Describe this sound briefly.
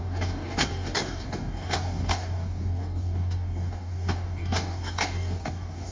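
MBTA F40PH-3C diesel locomotive passing at speed.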